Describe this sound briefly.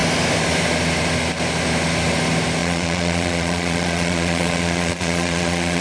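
Light single-engine propeller airplane in level flight, its engine and propeller droning steadily at a constant low pitch, heard from inside the cabin.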